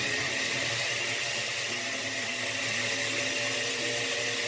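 Countertop blender starting up and running steadily at high speed, puréeing cilantro and spinach with a little water.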